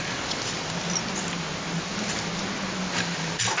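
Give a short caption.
Soft scratching and rustling of fingers handling feathers and fibres on a fly held in a tying vise, over a faint low steady hum.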